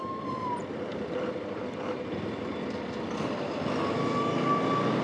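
Bajaj Pulsar NS200 motorcycle riding slowly, its engine running under wind and road noise. Two faint steady tones are heard, one briefly at the start and another about four seconds in.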